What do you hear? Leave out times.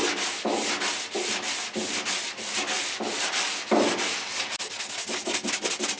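Quick back-and-forth hand sanding with a sanding block on the epoxy-primed steel fender, scuffing the cured primer so body filler will grip.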